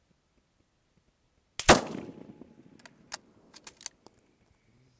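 A single rifle shot from a Stevens 200 bolt-action in .223, its report dying away over about half a second. Roughly a second later come several short, sharp metallic clicks as the bolt is worked.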